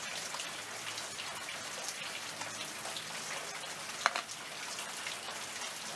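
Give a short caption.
Steady hiss of rain, flecked with faint ticks.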